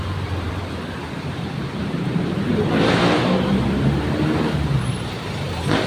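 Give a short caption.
Busy city road traffic: vehicle engines running in a steady low hum.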